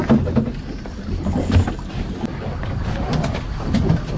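Steady low rumble and wind on the microphone aboard a small fishing boat at sea, with scattered knocks and clicks of gear being handled on deck; the clearest knocks come just after the start and near two seconds in.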